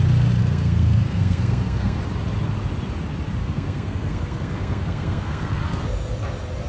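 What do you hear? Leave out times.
Road traffic beside a congested multi-lane road.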